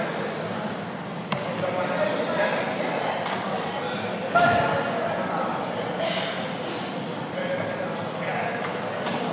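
Indistinct chatter of many voices in a large hall, with no single speaker standing out. A sharp click comes about one and a half seconds in, and a louder knock about halfway through.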